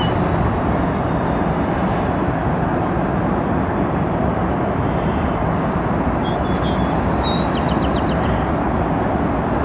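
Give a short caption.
Steady low rumble of a diesel locomotive moving slowly.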